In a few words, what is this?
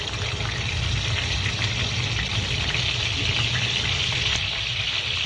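frying fish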